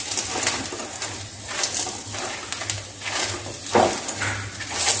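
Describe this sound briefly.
Spatula stirring and scraping chicken pieces frying in oil in a kadai, in irregular strokes, over a steady low hum.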